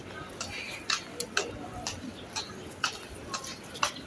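Footsteps on a paved sidewalk, sharp regular steps about two a second at walking pace, over faint street background.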